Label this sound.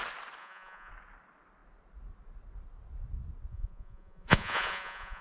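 revolver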